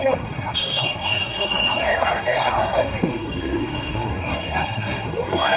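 Busy street noise: a crowd of people talking, with traffic running. Vehicle horns sound briefly: a high-pitched one about half a second in, then a lower one starting about three seconds in and held for about a second and a half.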